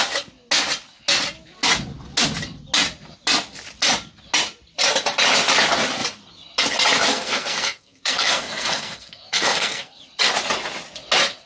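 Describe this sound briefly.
Loose stones clattering and knocking together as they are dropped and laid by hand into a hardcore stone floor.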